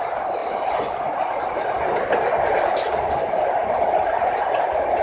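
Aeroexpress electric train running at speed, heard from inside the carriage: a steady running noise with a few faint clicks from the wheels and track.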